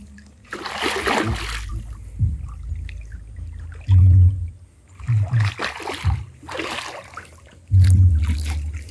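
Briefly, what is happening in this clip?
A hooked tilapia splashing and thrashing at the water's surface as it is played in and netted, in several separate bursts of splashing.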